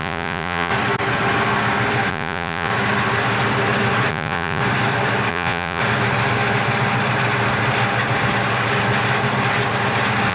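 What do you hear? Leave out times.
Southern Pacific freight train's diesel locomotives running steadily, heard from a car driving alongside, mixed with the car's road and wind noise.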